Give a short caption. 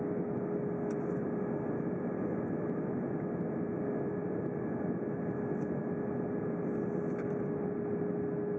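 Steady jet engine and airflow noise inside the cabin of an Airbus A321 in flight.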